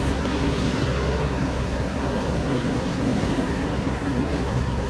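Boat engine running steadily: a low, even drone over a wash of water and wind noise.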